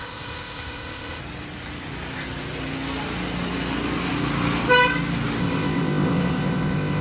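A motor vehicle passing: its low engine rumble grows louder through the middle and eases near the end, with one short horn toot about four and a half seconds in.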